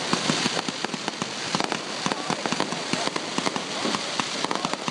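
Fireworks crackling overhead: a dense, steady run of many small sharp pops, several a second, over a continuous hiss, the sound of crackling-star shells bursting.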